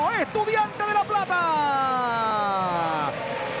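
A man's drawn-out shout over the final whistle. A held high note lifts briefly, then a long unbroken call falls steadily in pitch for about two seconds before ordinary speech resumes near the end.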